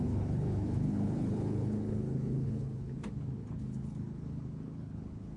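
A city bus engine running close by, loud at first and then quieter from about two and a half seconds in, with a couple of sharp clicks around the middle.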